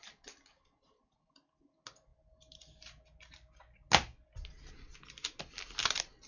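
Light clicks and taps of small objects being handled on a tabletop, with one sharp knock about four seconds in and a few louder clicks near the end.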